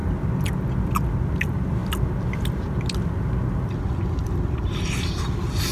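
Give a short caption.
A person chewing a mouthful of soft bean and beef burrito, with small wet mouth clicks, over a steady low rumble inside a car.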